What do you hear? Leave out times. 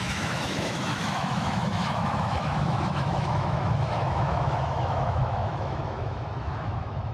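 Red Arrows BAE Hawk T1 jets' turbofan engines running at take-off power as the jets roll down the runway.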